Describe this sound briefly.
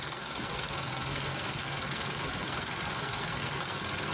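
Sedan's engine idling steadily with a low, even hum, heard from inside the car with street traffic around it.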